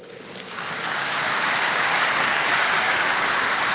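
A large audience applauding, swelling over about the first second and then holding steady.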